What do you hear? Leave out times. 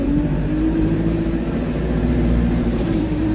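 Diesel engine of a single-deck bus heard from inside the passenger cabin, revving up as the bus accelerates and dropping in pitch at each gear change of the automatic gearbox, several times over. The revs are held high, as in kickdown and power-mode driving.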